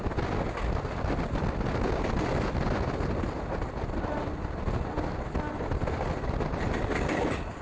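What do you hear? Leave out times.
Passenger express train running on the rails.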